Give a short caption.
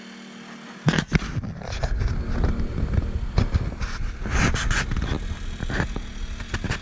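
Steady low hum of the boat's motor or generator.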